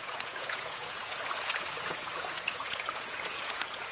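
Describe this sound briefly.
River water rushing steadily over rocks under a constant high insect drone, with scattered sharp ticks.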